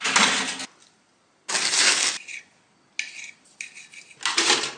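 Five short clatters and scrapes of breakfast being made, with quiet gaps between them: toast lifted from a toaster and a knife cutting cherry tomatoes on a marble board.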